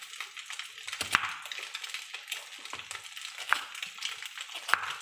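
Chef's knife slicing through a raw carrot on a wooden chopping board: crunchy cuts, each ending in a knock of the blade on the board, four of them sharper than the rest.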